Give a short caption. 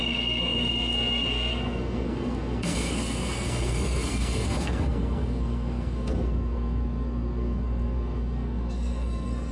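Inside a JR Kyushu 811-series electric train's motor car at a station: a door chime sounds.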